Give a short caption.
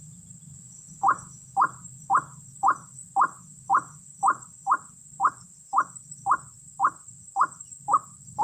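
White-breasted waterhen calling.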